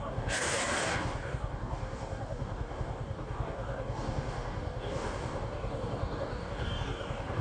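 Yamaha R15 V4's single-cylinder engine idling with an even, quick pulse, about nine beats a second. A short burst of hiss comes about half a second in.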